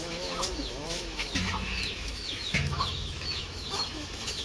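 Chickens clucking, most in the first second or so, with short high bird chirps throughout.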